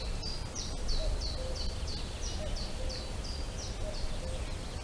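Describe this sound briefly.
Several songbirds singing in spring woodland, with quick high repeated phrases overlapping one another over a steady low rumble.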